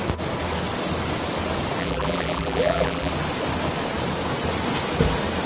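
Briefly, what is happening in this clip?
Steady rush of a small waterfall cascading over rocks into a gorge pool.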